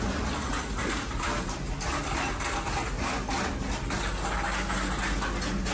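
Supermarket ambience: a steady low hum with a run of quick scuffing taps, a few a second, like footsteps of someone walking the aisle.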